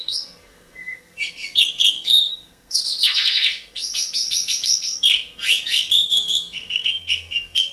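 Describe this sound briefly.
Jalak suren (pied myna) singing energetically, a near-continuous run of loud, varied chattering and whistled phrases with only brief pauses between them.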